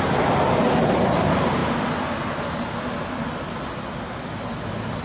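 Outdoor background of insects chirring steadily at a high pitch, under a low rumble that swells about half a second in and fades away again.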